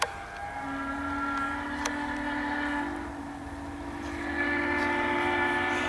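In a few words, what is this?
train whistle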